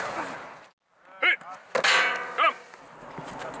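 A football player driving into a padded blocking sled: a sharp impact about two seconds in, with a brief metallic clang and ring from the sled's metal frame.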